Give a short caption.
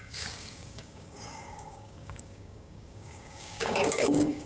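A flat cut-out sheet being lifted off a wall hook and rehung from another hole.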